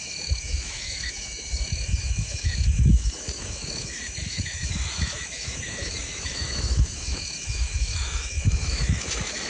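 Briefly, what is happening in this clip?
Steady chorus of insects chirping with a fine pulsing trill, over low uneven rumbling and a few sharp knocks or scrapes.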